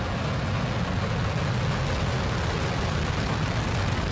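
Falcon 9 first-stage engines at full thrust just after liftoff: a loud, dense, steady low rumble of rocket exhaust.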